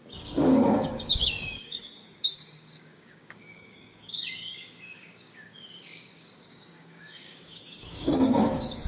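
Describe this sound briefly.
Tiger roaring.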